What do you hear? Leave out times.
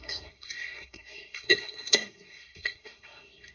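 Metal spoon and fork clinking against a ceramic soup bowl: a few separate, briefly ringing clinks.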